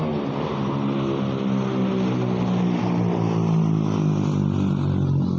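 Road traffic passing close by: car and van engines with tyre noise, building to loudest about halfway through as a van goes past.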